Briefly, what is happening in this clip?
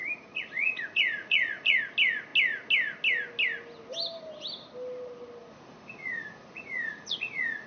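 Northern cardinal singing.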